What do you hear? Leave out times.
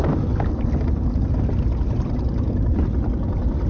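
Steady low rumble of wind and water around a small inflatable boat at sea, with scattered small knocks.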